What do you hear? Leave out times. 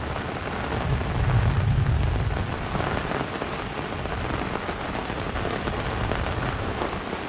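Steady rain falling on grass and mud, an even hiss.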